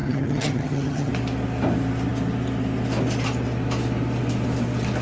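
Hydraulic elevator car in motion: a steady low hum with scattered light clicks and rattles from the car.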